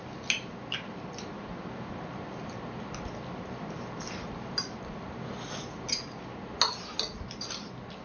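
Plates clinking and scraping while two people eat noodles fast: scattered short, sharp clicks, about a dozen, over a steady low hiss.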